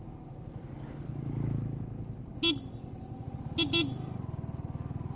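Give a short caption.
Road vehicle engine running steadily on the move.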